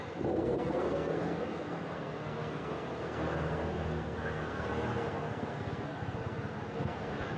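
City street traffic: a motor vehicle's engine running steadily over the general hum of the street, with a brief louder rush about half a second in.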